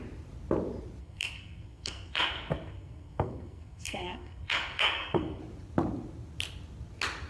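Body percussion played slowly in a repeating snap, clap, clap, stomp, stomp pattern: sharp finger snaps and hand claps alternating with duller sneaker stomps on a carpeted floor, a strike every half second or so.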